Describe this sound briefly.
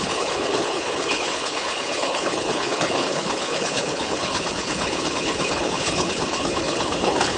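Steel wheels of a pedal-powered vélorail rail bike rolling along old railway track: a steady rumble with occasional clacks over the rail joints.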